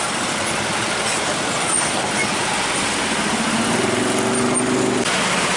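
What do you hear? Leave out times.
Heavy diesel trucks passing slowly one after another, their engines running under steady tyre and traffic noise.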